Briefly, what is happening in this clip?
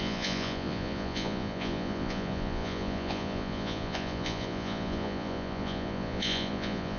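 A knife cutting soft dhokla into squares on a steel plate, its blade clicking against the metal now and then. There are a few sharp clicks.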